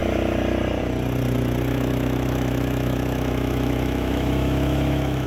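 Four-wheeler (ATV) engine running steadily as it drives across a grass field. Its pitch drops a little about a second in, then holds.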